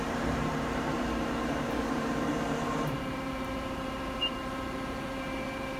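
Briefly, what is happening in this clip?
Mori Seiki SL-65A CNC lathe running its turret slide through its axis travels: a steady mechanical hum and whine that changes pitch and level as each move starts and stops.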